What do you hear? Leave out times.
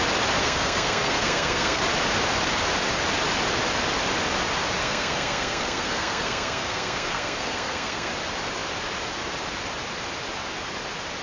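A loud, even static-like hiss across all pitches, with no tone or rhythm in it, fading steadily throughout.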